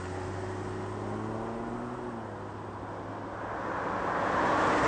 Berlin Wall of Sound, Osdorfer Strasse 080909
Diedersdorfer Heide und Großbeerener Graben, Großbeeren / OT Osdorf, Germany